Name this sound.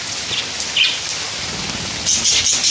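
budgerigar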